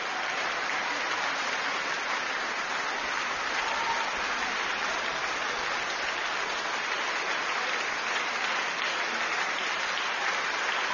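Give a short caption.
Large concert-hall audience applauding, a dense, steady, unbroken clapping.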